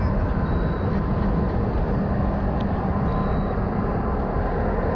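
Steady industrial din from the Zug Island steel works: a constant low rumble and drone with a steady hum running through it. A faint short high tone sounds twice.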